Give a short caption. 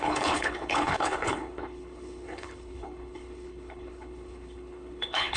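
Glass jars clinking and knocking against a stainless steel pot and metal tongs as they are lifted out and set on a drying rack, over a steady hum.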